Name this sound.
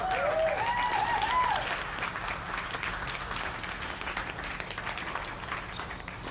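applause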